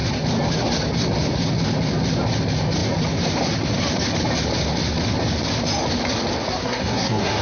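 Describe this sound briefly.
Passenger train running at speed, heard from an open coach window: a steady rumble and rattle of the coaches' wheels on the rails.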